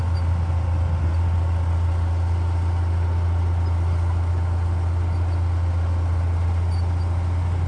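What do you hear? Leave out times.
Komatsu D53P crawler bulldozer's diesel engine working under load as the blade pushes soil, a steady low drone.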